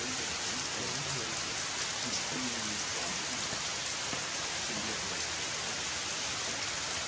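Steady rain falling on forest leaves and branches, a constant even hiss.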